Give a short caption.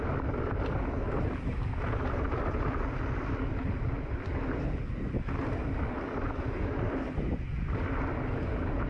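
Wind buffeting a handlebar-mounted camera's microphone on a mountain bike riding fast down a dirt trail, with rumbling riding noise.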